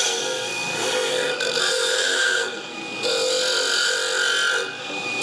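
Wood lathe spinning a pen blank on a mandrel while a turning tool cuts it, a steady rasping whine in strokes broken by two short pauses, about two and a half seconds in and near the end.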